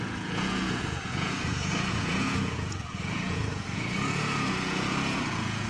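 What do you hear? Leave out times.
Auto rickshaw's small engine running steadily at low speed as the three-wheeler pulls away and turns around.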